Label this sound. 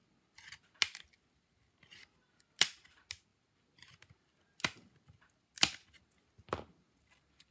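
tablet casing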